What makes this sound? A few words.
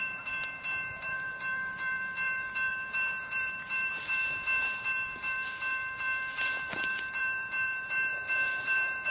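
crossing bell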